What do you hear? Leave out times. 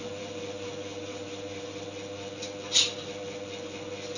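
A steady low electrical hum.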